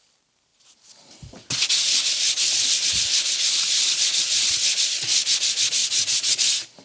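A precision flat-ground stone scrubbed rapidly back and forth on cardboard soaked with WD-40 to clean it: a steady gritty rubbing that starts about one and a half seconds in and stops about a second before the end.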